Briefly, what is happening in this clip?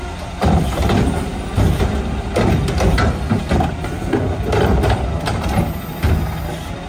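Mack LR front-loader garbage truck running while its Curotto-Can automated arm picks up a wheeled trash cart, tips it into the carry can and sets it back down.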